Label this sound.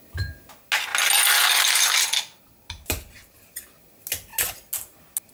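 plastic wrap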